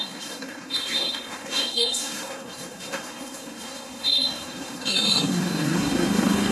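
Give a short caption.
Motorbikes passing close by in a busy market street, their engines swelling and fading several times.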